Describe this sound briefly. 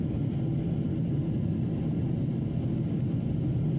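Steady drone of a jet airliner in flight, heard inside the cabin at a window seat beside the wing-mounted turbofan engine. It stays low, even and unchanging throughout.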